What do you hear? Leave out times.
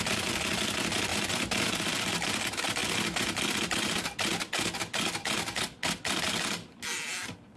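IBM Selectric II electric typewriter typing a fast run of characters: steady motor running.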